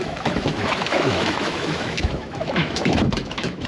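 Wind and water noise aboard a fishing boat at sea, with scattered knocks and clicks from handling on deck.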